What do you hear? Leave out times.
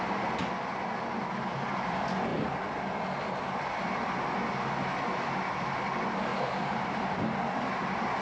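Train running steadily along the rails at speed, a constant rumble of wheels on track with a steady low hum underneath.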